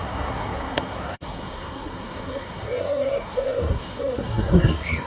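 Steady rumble of a distant passenger train running on the line, ending abruptly about one and a half seconds in. After it comes a run of short, evenly pitched hooting calls, about two a second, with a few low thumps among them.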